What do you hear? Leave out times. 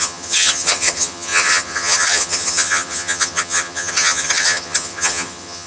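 Origami paper being handled and folded by hand: irregular rustling and crisp crackles of the creased sheets.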